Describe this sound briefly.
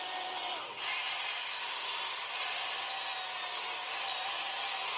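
Wood lathe running while a power drill with a sanding disc sands the spinning bird cherry workpiece: a steady hiss of abrasive on wood under the drill motor's whine, which shifts in pitch.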